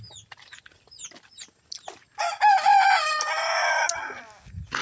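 A rooster crowing once, a loud call of about two seconds starting about halfway through, with faint short chirps before it.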